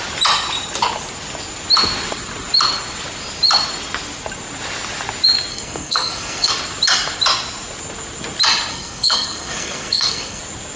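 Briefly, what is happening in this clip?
Spider monkeys giving short, sharp, high-pitched calls in an irregular series of about fifteen.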